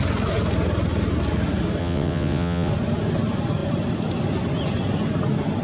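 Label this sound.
background rumble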